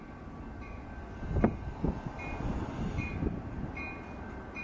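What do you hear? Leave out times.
Metra commuter train led by an EMD F40PHM-2 diesel locomotive approaching and running past.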